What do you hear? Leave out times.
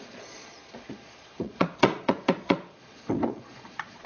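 Wooden mallet tapping the joints of a pine drawer box in quick flurries of knocks.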